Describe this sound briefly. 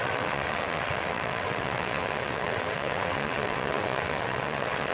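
A powered paraglider's engine and propeller run steadily in flight, giving a continuous, even drone.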